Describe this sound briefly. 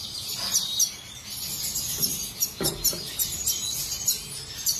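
Caged finches chirping and twittering without a break: quick high trills and warbles, with many short, sharp call notes standing out above them.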